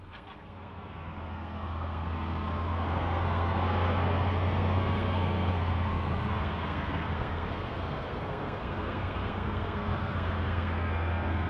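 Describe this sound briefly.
Large cold milling machine running while it mills asphalt and conveys the millings into a dump truck: a steady low engine drone under a dense, rough cutting noise.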